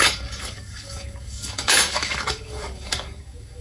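Oracle cards being handled as one card is drawn from the deck: faint rustles and light clicks, with one sharp click about two seconds in.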